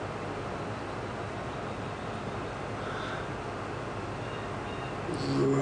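Steady, even background noise of an indoor room, a hiss with a low hum, with no ball strikes or other sudden sounds.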